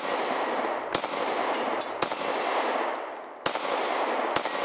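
Five shots from a SCCY CPX-2 9mm double-action-only pistol, spaced roughly a second apart, each echoing through the woods, with steel plate targets ringing when hit.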